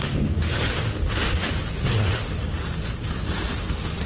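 Plastic bubble wrap rustling and crinkling as it is unwrapped by hand, busiest in the first couple of seconds and quieter toward the end.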